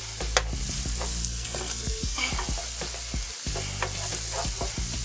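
Diced onion, celery and garlic sizzling in a hot frying pan while being stirred, the utensil clicking and scraping against the pan throughout.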